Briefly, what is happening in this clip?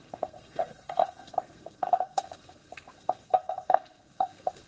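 Hands splashing and squelching through mud and shallow muddy water while groping for fish, in many short, irregular splashes, with now and then a clink against a metal bucket.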